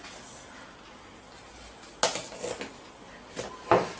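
A spoon clinking against an enamel bowl as sugar is tipped into a salt brine: a few short knocks in the second half, the last one the loudest.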